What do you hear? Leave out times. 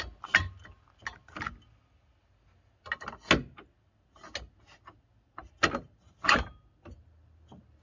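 Scattered metal clicks, clunks and knocks as the steel brackets and roller of a camper cradle are handled and fitted onto a pickup's tailgate.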